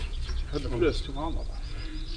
bourscheid, schlasswee, traffic
At the small towns main street in the morning time. Two bicycle riders coming up the hill and stop to meet and talk in local dialect. Meanwhile a passenger and some cars passing by.
Project - Klangraum Our - topographic field recordings, sound objects and social ambiences